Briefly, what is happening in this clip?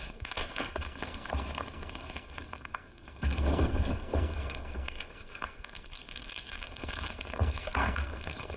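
Hands crushing and squeezing reformed gym chalk and loose chalk powder: an irregular, dry crunching and crumbling with sharp little snaps as pressed pieces break, and a soft dull thud now and then as handfuls are pressed into the pile.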